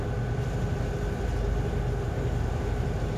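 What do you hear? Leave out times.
A Thames river boat's engines running steadily under way: a constant low drone with a faint steady hum above it.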